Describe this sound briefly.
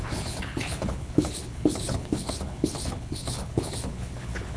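Dry-erase marker drawing a row of small circles on a whiteboard.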